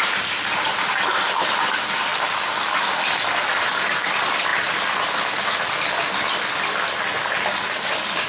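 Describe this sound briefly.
Whole green tomatoes and green chillies sizzling in hot oil in a wok: a steady frying hiss with fine crackles.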